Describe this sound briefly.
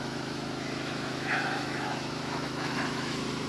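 Fire apparatus engine running steadily at pumping speed, supplying water to a hose line, with a few brief shouts over it.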